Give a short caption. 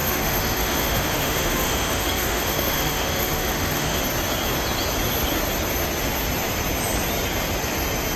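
Steady high-pitched drone of insects in tropical rainforest over an even background hiss.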